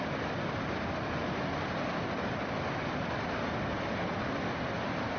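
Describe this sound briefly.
Rushing water of a river waterfall and rapids: a loud, steady rush of white water.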